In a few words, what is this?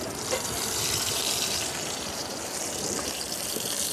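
frying oil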